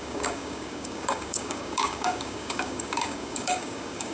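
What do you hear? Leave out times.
Scattered small plastic clicks and taps: a plastic crochet hook and rubber loom bands knocking against the clear plastic pegs of a bracelet loom as the bands are hooked and lifted over the pegs.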